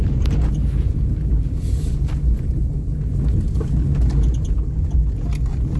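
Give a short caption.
Car driving over a rough dirt road, heard inside the cabin: a steady low rumble from the engine and tyres, with frequent light rattles and jangles as the car jolts over the bumps.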